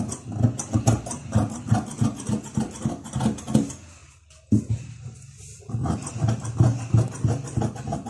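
Large fabric shears cutting through cloth on a table: a fast run of crunching snips and blade rasps, with a brief lull about halfway through.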